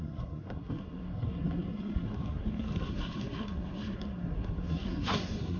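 Breeze rumbling on the microphone aboard a small fishing boat, with faint water sounds and scattered light clicks, and one short sharp swish about five seconds in.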